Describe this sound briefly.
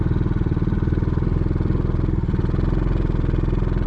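A small ATV's engine running steadily as the quad is ridden, heard from the rider's seat. Its note changes a few times as the throttle varies.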